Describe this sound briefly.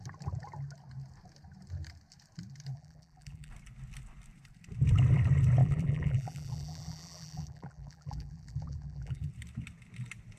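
A scuba diver breathing through a regulator underwater.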